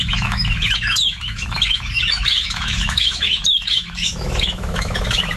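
A flock of budgerigars chattering without pause, a dense mix of short high chirps and squawks, over a steady low hum.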